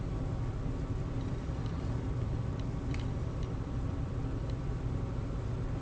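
Steady low background hum in a small room, with a few faint light ticks about one and a half to three and a half seconds in.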